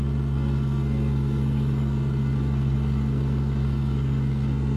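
Kubota D722 three-cylinder diesel engine of a 1.2-ton mini excavator running steadily under hydraulic load, as the boom pulls up against a buried anchor in a lifting-force test.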